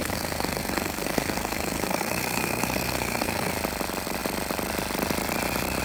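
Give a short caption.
Engine of a brass scale-model tractor running steadily with a fast, dense rattle. A faint wavering whine comes and goes over it.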